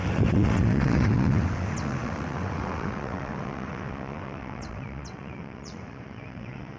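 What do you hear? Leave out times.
Street traffic noise from passing cars, swelling and fading several times as vehicles go by.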